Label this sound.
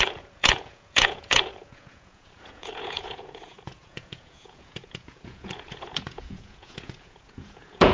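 paintball marker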